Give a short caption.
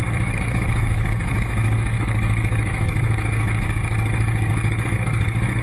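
ATV engine running steadily under load on a dirt trail.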